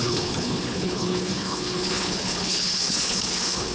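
Skis sliding over packed, groomed snow: a steady hiss that swells about three seconds in, over a steady low hum.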